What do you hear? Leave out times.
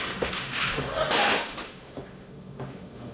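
Kitchen handling sounds: clatters and rustles as containers are moved about.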